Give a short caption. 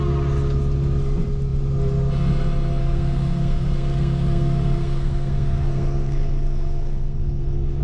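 Kubota KX057-4 excavator's diesel engine running steadily under hydraulic load while it works logs.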